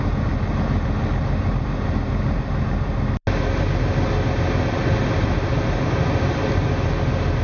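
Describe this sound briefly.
Semi-truck diesel engines running at low speed as tractor-trailers pull slowly past, a steady low rumble.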